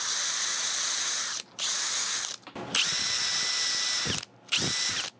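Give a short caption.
Makita 18-volt cordless drill spinning a wire-wheel brush against metal, starting and stopping in a series of short runs, with a high motor whine when it spins freely.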